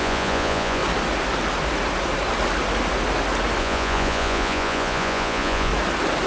Bow River bend near Banff
high water flow on a side tributary of the Bow River
21 June 2012, 08:30